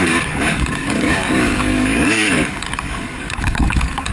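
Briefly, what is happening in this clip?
A small off-road vehicle engine revving up and down again and again, with frequent knocks and rattles.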